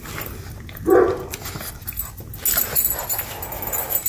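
A French bulldog at its food bowl, with scattered short clicks and one brief vocal sound about a second in; near the end its metal collar tag jingles as it moves off across the floor.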